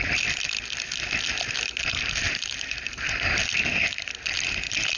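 Hurricane winds and heavy wind-driven rain: a steady rush of wind with dense, rapid ticking of rain striking hard surfaces.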